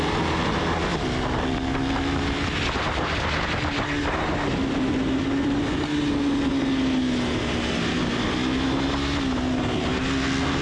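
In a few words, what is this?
motorcycle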